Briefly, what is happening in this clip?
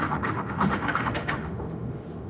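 Scratch-off lottery tickets being scraped.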